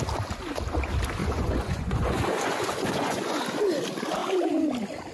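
Water splashing and sloshing from a child's swimming strokes in shallow sea water close to the microphone, with wind noise on the microphone and faint voices in the background.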